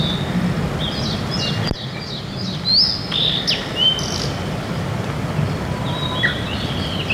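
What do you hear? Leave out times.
Blue-and-white flycatcher singing.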